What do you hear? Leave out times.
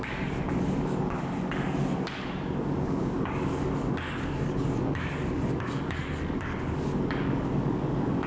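Chalk tapping and scratching on a chalkboard as words are written.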